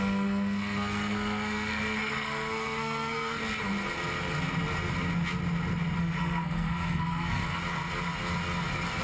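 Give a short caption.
Touring race car's engine running hard at high revs, heard from inside the stripped cabin, with a steady rush of road and wind noise. The engine note dips and climbs back several times as the car is driven through the corners.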